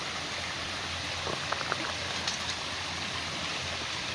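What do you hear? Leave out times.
Steady rushing hiss of a small stream running over rocks, with a few light crunches of footsteps on a gravel path.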